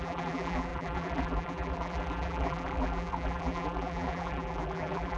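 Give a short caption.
Seibu 6000 series electric train with Hitachi GTO inverter drive running at speed: a steady rumble of wheels and running gear heard inside the car above the line breaker, with faint steady whining tones and a slow rise in loudness.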